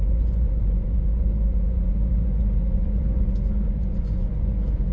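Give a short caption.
Scania S500 truck's V8 diesel engine running under way at road speed, a loud steady low drone whose tone shifts a few times as the load and speed change.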